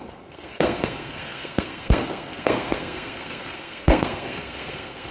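Aerial fireworks bursting: a string of about eight sharp bangs, some in quick pairs, with a hiss between them.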